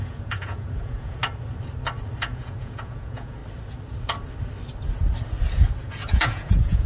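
Scattered light clicks and taps of an Allen wrench and metal drain-valve fittings being handled, over a low rumble that grows louder in the last few seconds as the hand reaches in to the valve.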